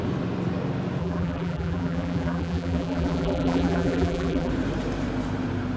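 A motor engine running steadily, swelling a little about three and a half seconds in and easing off near the end.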